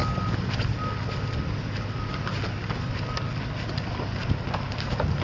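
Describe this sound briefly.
The 6.2-litre gas V8 of a 2011 Ford F-250 Super Duty idling steadily.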